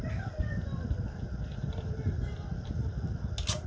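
Nakamichi BX-100 cassette deck transport running in fast forward with no cassette loaded, a steady low motor hum. It keeps running without auto-stopping, its optical reel sensor newly replaced. A sharp click comes near the end.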